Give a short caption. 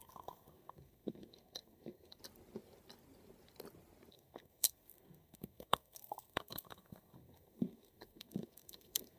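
Close-up biting and chewing of a chunk of white edible clay.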